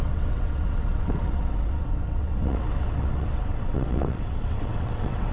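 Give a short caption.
Caterpillar 3406B diesel engine of a cabover semi running under way, heard inside the cab as a steady low drone with road and wind noise.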